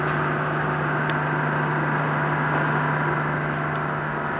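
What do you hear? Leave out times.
Hoverspeed SR.N4 hovercraft's gas turbines running steadily: a continuous whine of several held tones over a low hum, with a few faint knocks.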